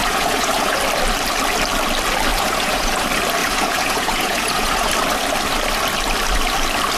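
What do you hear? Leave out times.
Steady rain falling: an even hiss of rain, dotted with the small ticks of single drops.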